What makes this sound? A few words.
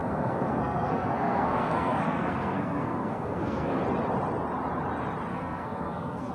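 traffic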